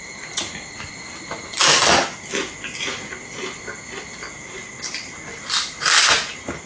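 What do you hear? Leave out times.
Thin, crisp flatbread crunching and cracking as it is broken and chewed, in about a dozen sharp crackling bursts, some coming in quick runs, with quiet gaps between.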